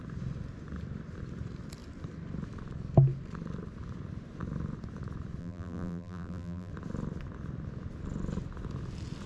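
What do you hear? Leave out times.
Domestic cat purring steadily while being stroked under the chin.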